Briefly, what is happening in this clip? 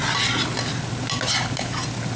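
A wooden spoon stirring orzo pasta in a stainless steel saucepan, with scattered short scrapes and light knocks against the pot as the glass lid is lifted off.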